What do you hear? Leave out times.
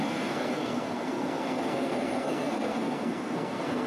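Electric train running through a station: wheel and rail noise with a steady whine.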